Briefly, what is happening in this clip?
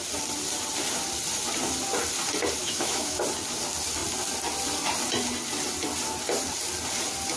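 Sliced onions sizzling in hot oil in a non-stick pot, stirred with a wooden spatula that knocks against the pan now and then.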